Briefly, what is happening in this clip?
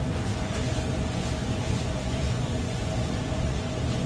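Commercial kitchen's range extraction hood and gas wok burner running: a steady low rumble and rush with a constant hum through it. A few faint clicks sound over it.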